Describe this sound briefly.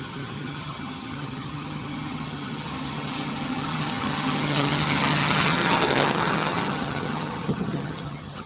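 A road vehicle draws near and passes close by.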